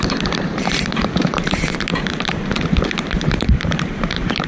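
Rain falling: a steady hiss with many irregular sharp taps of drops striking close by.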